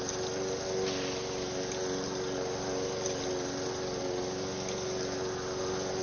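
Motor of a miniature DIY rice thresher model running steadily and spinning the threshing drum, giving an even hum.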